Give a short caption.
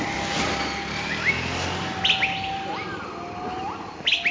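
Birds chirping.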